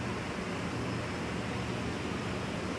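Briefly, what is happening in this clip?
Steady, loud industrial rushing noise with a low hum and a faint high whine running through it, like the machinery and ventilation of a poultry processing plant.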